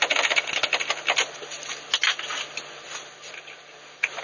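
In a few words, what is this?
ratchet wrench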